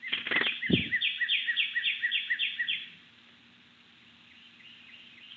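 A songbird singing a fast run of about ten repeated two-part notes, lasting about three seconds, with a single low thump about half a second in. Fainter repeated notes follow near the end.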